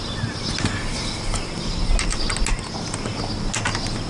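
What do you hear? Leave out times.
Sharp metal clicks and taps, about seven spread irregularly.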